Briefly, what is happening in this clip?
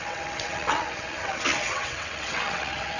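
Hitachi hydraulic excavator's diesel engine running with a steady whine, broken by a few sharp knocks and cracks.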